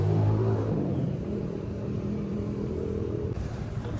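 A motor vehicle's engine running close by in street traffic. It is loudest in the first second, then eases into a steadier, softer hum.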